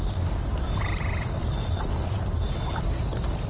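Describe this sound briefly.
A night chorus of insects keeps up throughout: a steady high shrill and a very high, fast-pulsing trill.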